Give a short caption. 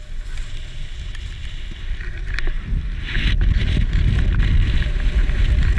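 Wind buffeting the microphone of a pole-held action camera and skis scraping and hissing over snow while skiing downhill.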